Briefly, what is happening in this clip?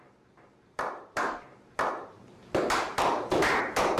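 A slow clap.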